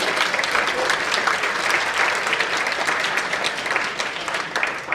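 A large audience in an auditorium applauding, with many hands clapping at once; the clapping thins out and fades near the end.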